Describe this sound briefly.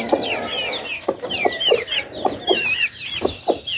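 Aseel chickens clucking, over a constant fast, high-pitched chirping, with a few sharp taps now and then.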